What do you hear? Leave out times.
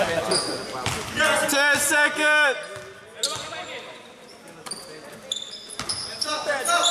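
Basketball bouncing on a hardwood gym floor in a series of short knocks, with players' voices and calls echoing in the hall.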